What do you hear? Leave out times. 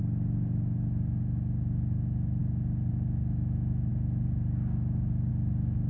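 Harley-Davidson Road King Classic's 96-cubic-inch V-twin, with S&S cams and Rush Big Louie mufflers, running steadily under way.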